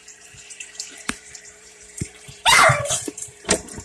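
A dog barks once, loudly, nearly three seconds in, with a few shorter sounds after it. Underneath runs a steady faint hum with water noise from the aquarium.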